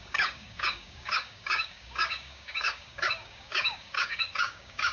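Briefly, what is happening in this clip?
Green junglefowl lure calls.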